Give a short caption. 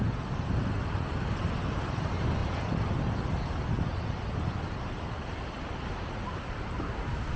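Wind buffeting the microphone in gusts, a fluttering rumble over a steady hiss of outdoor noise.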